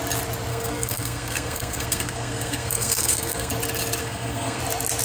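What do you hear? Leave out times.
Hard-boiled egg being peeled by hand: small scattered crackles and clicks as bits of shell break away, over a steady low hum.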